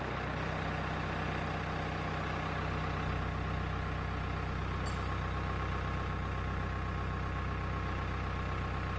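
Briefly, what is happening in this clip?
Heavy engine, most likely the crane working the grab bucket, idling steadily.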